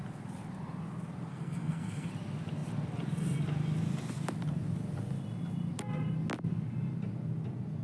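A steady low engine hum runs throughout. A few sharp clicks come about four and six seconds in, one of them with a short squeak.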